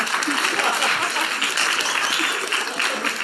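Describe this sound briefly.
Audience applauding.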